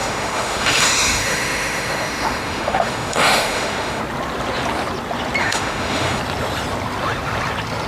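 Baitcasting fishing reel during a cast: a click, then a high whir from the spinning spool for about a second and a half, a short rush of noise, and a sharp click a few seconds later. A faint, steady water and outdoor background runs underneath.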